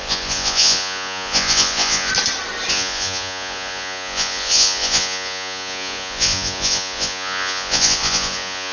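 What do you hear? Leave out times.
Computer keyboard being typed on slowly: irregular keystroke clicks in short runs with pauses between, over a steady faint hiss.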